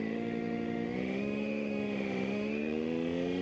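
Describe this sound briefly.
Triumph Tiger 800's three-cylinder engine through a Leo Vince aftermarket exhaust, fading in and pulling along a winding road.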